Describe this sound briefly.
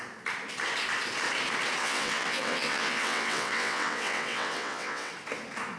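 Audience applauding.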